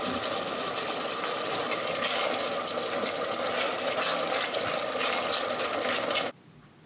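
Sliced onion, dry red chillies and tomato sizzling in hot oil in a steel pot, with a spoon stirring through them and scraping now and then. The sizzle cuts off suddenly about six and a half seconds in.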